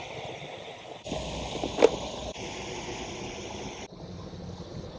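Water running and splashing at a canal spillway culvert, with one sharp, loud knock or splash about two seconds in; the water sound drops away about four seconds in.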